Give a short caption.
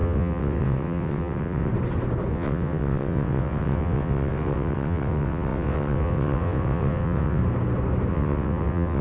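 Volvo Olympian double-decker bus heard from the upper deck.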